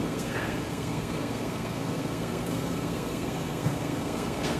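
A steady low hum and hiss, with a few faint clicks as chopsticks mix noodles in a ceramic bowl: one about half a second in and two near the end.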